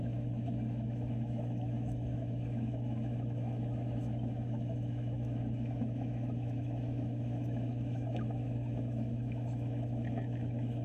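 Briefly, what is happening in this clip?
Underwater wet stick welding: the arc gives a loud, steady low buzz with a rough crackle over it, holding unchanged throughout.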